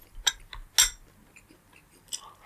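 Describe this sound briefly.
Close-miked eating of seafood boil.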